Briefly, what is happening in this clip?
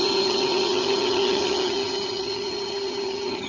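Pressure washer motor running with a steady whine.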